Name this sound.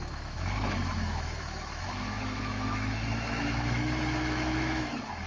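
backhoe engine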